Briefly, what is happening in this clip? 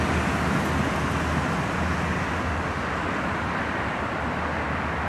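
Steady low vehicle rumble with a noise haze over it, its low drone shifting a little in pitch but never stopping.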